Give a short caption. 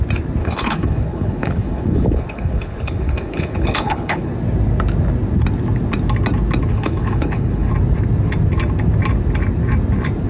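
Chrome lug nuts being spun off the wheel studs by hand and handled.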